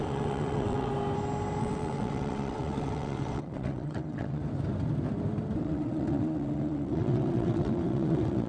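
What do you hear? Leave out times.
Motor vehicle running on the road, heard from inside: a steady rumble of engine and road noise, with an engine note that slowly rises and falls in pitch as the speed changes.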